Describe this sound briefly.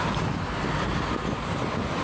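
A classic convertible cruising slowly by in city traffic, with a dense, steady low rumble of engine and road noise.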